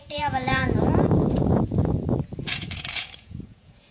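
Voices, mostly speech: a short spoken phrase, then a stretch of rough, noisy sound from about a second in, and a brief sharp noise near the end. The glass bangle pieces being picked are not clearly heard.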